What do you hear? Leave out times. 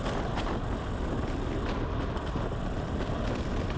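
Wind rushing over the microphone of a camera riding on a road bicycle at descending speed, mixed with tyre and road noise. The noise is loud and steady and never lets up.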